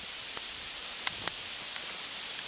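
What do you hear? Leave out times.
Steady high-pitched hiss, with a few isolated sharp clicks scattered through it.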